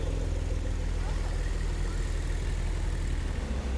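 Porsche 992 flat-six engine running at low revs with a steady low note as the car rolls slowly past.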